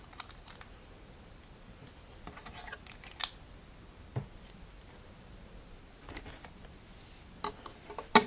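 Lego plastic plates clicking and tapping as a tan plate is handled and pressed onto a black plate: scattered short clicks, a dull knock about halfway through, and the sharpest click near the end.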